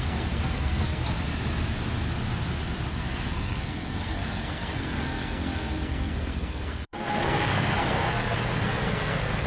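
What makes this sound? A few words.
truck engine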